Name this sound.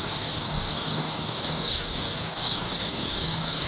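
insects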